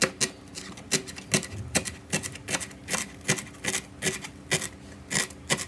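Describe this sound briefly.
Kitchen knife chopping fresh herbs on a plastic cutting board.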